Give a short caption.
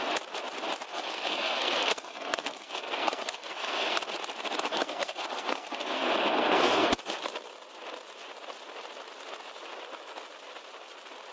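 A mascletà's aerial firecrackers bursting in a dense, rapid, unbroken string of sharp bangs and cracks.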